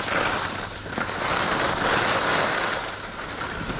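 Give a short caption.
Skis carving turns on groomed snow.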